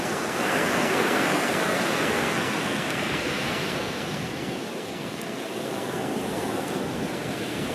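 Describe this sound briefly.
Atlantic surf breaking on a sandy beach.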